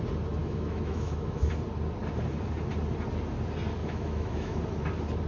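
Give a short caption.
Hoover washer-dryer drum turning on a drying cycle, tumbling the laundry with a steady rumble and hum.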